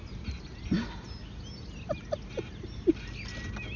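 Wooden post-and-rail fence creaking in short squeaks as a horse leans and rubs against it to scratch an itch: one creak about a second in, then a run of four between two and three seconds.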